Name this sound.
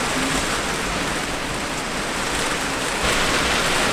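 rain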